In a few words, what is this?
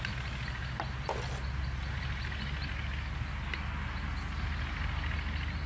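spoon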